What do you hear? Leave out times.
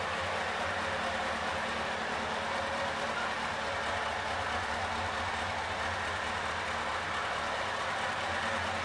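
2003 Kawasaki Z1000's inline-four engine starting. A click and a short whirring come after the key is turned.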